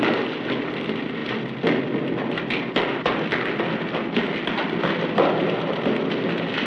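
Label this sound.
running water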